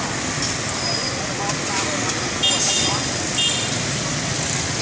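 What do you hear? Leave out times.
Busy intersection traffic: motorbike and car engines passing in a steady stream, with brief high horn beeps now and then and voices in the background.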